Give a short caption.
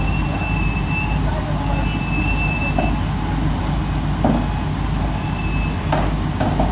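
Heavy machinery engine running with a steady low rumble.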